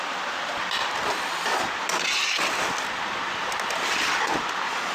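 Flat-blade screwdriver prying at the plastic casing of an Epson printer: a few sharp plastic clicks and snaps, the loudest about two seconds in, with scraping of plastic between them.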